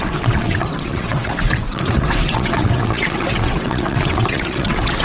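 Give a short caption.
Water lapping and trickling against the hull of a Perception Pescador Pilot 12 pedal-drive fishing kayak moving slowly while trolling. Light scattered ticks and small splashes run through a steady wash of water noise.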